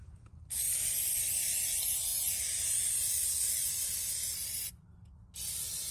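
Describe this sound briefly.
Aerosol can of spray-on rubber coating hissing out in several bursts with short gaps between them.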